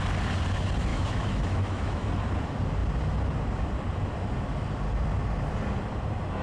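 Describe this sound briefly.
Long freight train of autorack cars rolling past close by: a loud, steady rumble of steel wheels on rail.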